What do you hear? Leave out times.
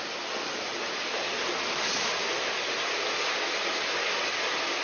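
Water falling and running inside an abandoned iron-mine gallery behind a grating.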